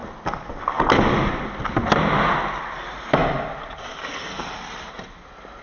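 Window lock being handled and fitted back into a metal window frame: several sharp clacks, the loudest a little after one second, at about two seconds and at about three and a half seconds, with scraping and rustling between them, quieter near the end.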